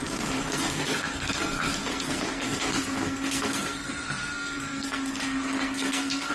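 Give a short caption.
Small electric motor driving the ND2 bait spiral, the auger in a bait boat's hopper, running steadily with a low hum and a thin higher whine. Frequent light clicks and ticks come from sweetcorn and pellets being churned and pushed out by the turning spiral.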